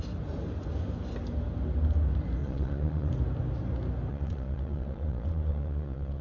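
Steady low background rumble with a few faint small clicks.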